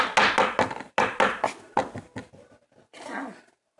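Pencil point tapping rapidly on a tabletop between spread fingers in the knife game, about four or five taps a second, slowing and stopping about two seconds in; one more sharp tap near the end.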